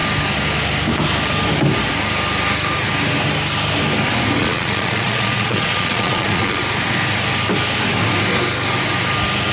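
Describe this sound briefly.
Carpet-extraction wand pulling water and air off the carpet: a steady loud hiss with a thin steady whine.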